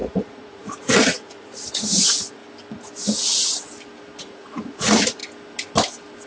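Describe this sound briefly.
A cardboard shipping box being handled and opened: scattered knocks and taps with several short scraping hisses, over a faint steady hum.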